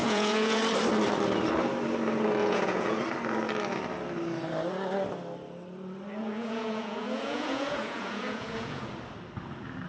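Audi S2 Quattro hillclimb car's turbocharged five-cylinder engine accelerating hard away up the road. Its pitch climbs and drops again with each gear change, and the sound fades into the distance.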